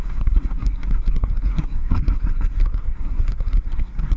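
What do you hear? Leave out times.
Mountain bike rattling and crunching over a rocky gravel trail, with many small knocks, under a steady heavy rumble of wind on the action camera's microphone.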